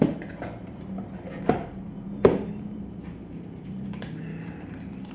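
Cardboard box and paper inserts being handled and pulled out, with soft rustling and a few sharp taps and knocks. The loudest tap comes about two seconds in.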